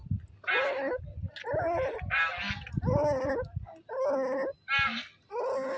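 Puppy whining in a string of short, wavering cries, one after another, each about half a second long.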